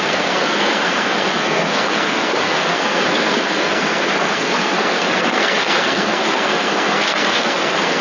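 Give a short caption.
Shallow rocky river rushing steadily over stones.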